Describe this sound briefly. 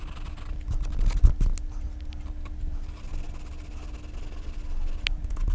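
Graphite pencil scratching across drawing paper in quick shading strokes, with a steady low hum underneath.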